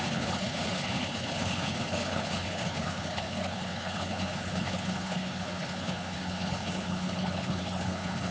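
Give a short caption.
Kubota DC-70 combine harvester running steadily as it cuts and threshes rice: a constant low diesel engine tone under an even rush of machine noise, with no change in pace.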